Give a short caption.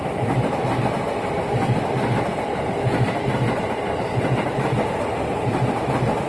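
Saikyo Line E233-series electric commuter train passing close by, a steady rumble of wheels on rail with a rhythmic clickety-clack as the bogies cross the rail joints.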